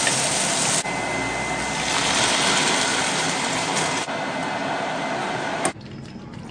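Steady rush of running water, in clips that cut off abruptly about a half, three and a half and five and a half seconds in. After the last cut it drops to a faint background with a few light clicks.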